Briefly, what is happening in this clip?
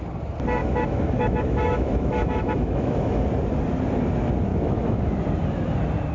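Wind blast buffeting the microphone on a moving motorcycle in traffic, a steady low rumble.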